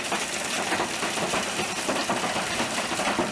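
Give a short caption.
Heavy thunderstorm downpour: rain falling hard and steadily, a dense patter full of sharp little ticks of drops hitting hard surfaces.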